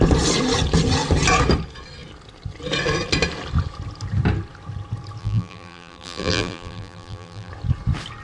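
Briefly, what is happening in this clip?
Water sloshing and splashing around vegetables in a steel cooking pot, in several irregular bursts.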